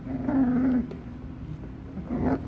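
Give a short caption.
Three-week-old puppies growling while play-fighting.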